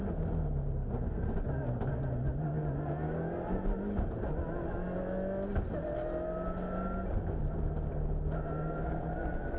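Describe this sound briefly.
Toyota Celica rally car's engine heard from inside the cabin, revving hard up through the gears. The pitch climbs again and again and drops back at each shift, with a few falls and recoveries as it slows for corners.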